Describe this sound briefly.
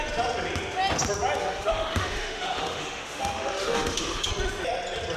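Basketballs bouncing on a gym floor, many separate thuds throughout, mixed with indistinct players' voices and calls.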